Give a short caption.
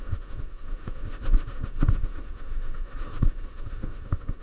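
Mountain bike ridden over a rough dirt trail: a steady rumble of wind buffeting the microphone and tyre noise, broken by frequent irregular knocks and rattles as the bike and camera take bumps.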